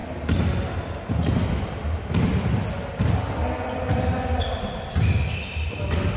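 A basketball bouncing on a court floor, thudding roughly once a second. Short high squeaks join in from about two and a half seconds in.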